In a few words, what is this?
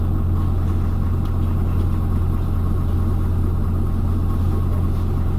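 bus engine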